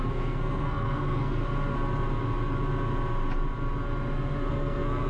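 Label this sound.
crane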